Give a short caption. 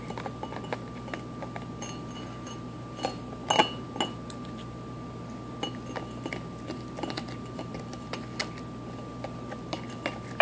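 A cat biting and crunching a sheet of matzah, with sharp cracks and clicks as the cracker snaps and knocks against the drinking glass it stands in, some clinks ringing briefly.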